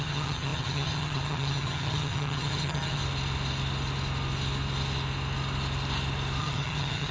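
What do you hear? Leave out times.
Haulotte H21TX boom lift's diesel engine running steadily with a low, even drone while the boom is operated.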